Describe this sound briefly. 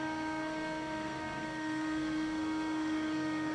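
A steady engine hum made of several held tones, some of which shift slightly in pitch or drop in and out.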